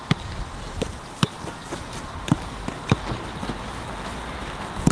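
A football bouncing on artificial turf: a handful of short, sharp thuds at irregular intervals.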